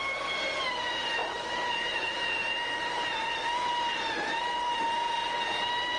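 Electric drill spinning a Squirrel mixer paddle through drywall texture compound, its motor whining at a steady pitch that dips briefly twice.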